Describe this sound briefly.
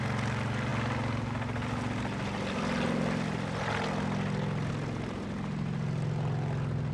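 Kamov Ka-26 helicopter with twin radial piston engines and coaxial rotors running as it hovers and manoeuvres low.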